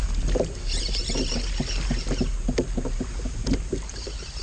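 Water slapping and splashing against the side of a fishing kayak, with a run of small irregular knocks and a steady low wind rumble on the microphone.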